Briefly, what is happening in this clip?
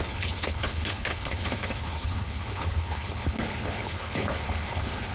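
A spoon clicks and scrapes against a saucepan as instant mashed potatoes are stirred, over a steady sizzling hiss from the stove.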